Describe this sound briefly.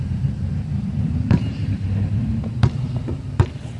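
Basketball bouncing on an asphalt court: about seven sharp single bounces at uneven spacing.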